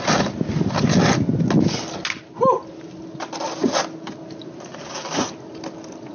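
Scuffing, crunching footsteps and knocks as a barefoot person steps onto a plastic step stool and climbs up onto a snowy wooden deck railing, with a brief squeak a few seconds in.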